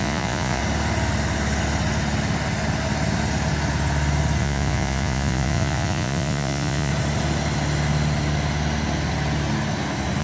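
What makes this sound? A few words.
tractor engine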